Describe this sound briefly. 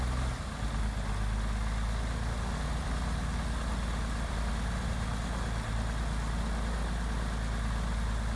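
Fokker D.VII's aero engine catching in its cold start and settling into steady running, turning its wooden two-blade propeller.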